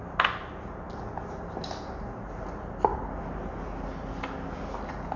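A few soft taps and clicks, the clearest about half a second in and about three seconds in, as gold-dusted chocolate half-sphere shells are set down on parchment paper and pulled from a silicone mould.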